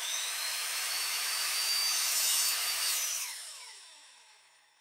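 Electric sliding miter saw cutting half-round wood moulding at a 45-degree angle. The motor runs at a steady high whine for about three seconds, then the trigger is released and the blade spins down, the whine falling away and fading.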